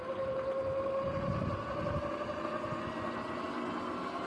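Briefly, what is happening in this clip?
Sur-Ron X electric dirt bike's motor and drivetrain whining while riding.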